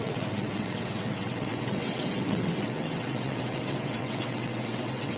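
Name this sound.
forklift engine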